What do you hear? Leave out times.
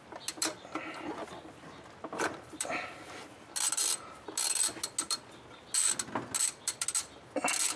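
Hand socket ratchet clicking on its back-strokes as it turns a bolt at the throttle body. A few faint clicks come first.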